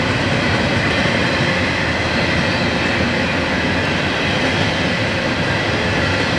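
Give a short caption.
Double-stack intermodal well cars of a freight train rolling past.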